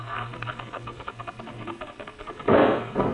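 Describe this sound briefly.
A steady low hum with faint, rapid, even ticking.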